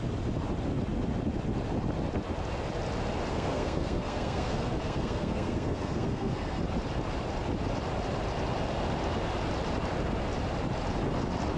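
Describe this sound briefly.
Steady road and wind noise from a car driving along a highway: a dense, even rush of tyres on tarmac and air, heaviest in the low range.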